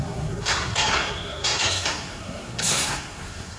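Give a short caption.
A hand wrench tightening the exhaust clamp bolts on a stainless H-pipe: about five short bursts of metallic clicking and clinking.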